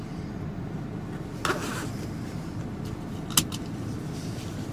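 Steady low rumble inside a car cabin with the engine running, broken by a brief rustle about one and a half seconds in and a single sharp click about three and a half seconds in.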